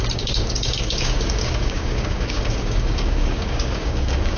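Tap water running and splashing as apples are washed by hand in a tiled sink, with an irregular patter of drips and splashes.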